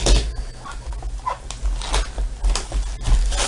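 Clear plastic shrink wrap being pulled and torn off a trading card hobby box by hand: a string of short crinkling rustles, over a faint steady low hum.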